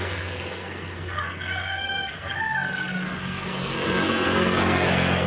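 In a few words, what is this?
rooster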